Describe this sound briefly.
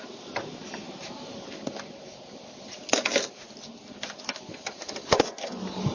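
Pneumatic nail gun firing into wooden studs while the studs are knocked and handled into place: a string of sharp, irregular bangs and clacks.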